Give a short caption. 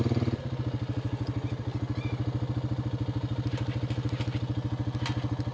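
Single-cylinder ATV engine running on a dirt trail.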